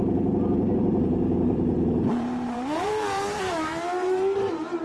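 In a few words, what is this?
motorcycle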